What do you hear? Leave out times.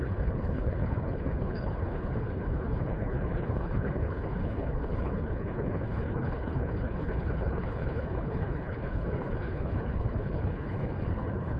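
Distant ocean surf.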